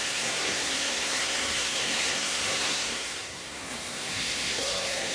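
Steady hissing rush of the ride's water fountains spraying and splashing into the pool at its base. It dips briefly just before the middle, and a few short falling, whistle-like tones come near the end.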